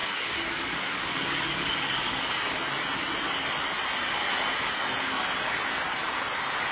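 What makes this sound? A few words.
road traffic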